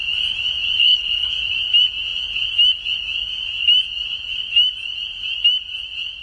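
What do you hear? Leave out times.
Chorus of spring peepers.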